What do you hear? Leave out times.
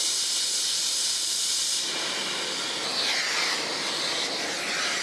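Oxy-fuel brazing torch flame hissing steadily while it preheats a cast iron part.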